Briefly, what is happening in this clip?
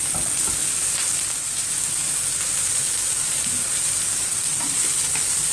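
Shell-on prawns sizzling steadily in hot oil in a frying pan with sliced onion, ginger and garlic, with a few light clicks as wooden chopsticks turn them.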